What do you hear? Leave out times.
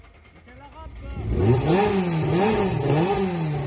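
A rally car's engine coming through a corner on a special stage, its pitch rising and falling over and over as the driver works the throttle and gears.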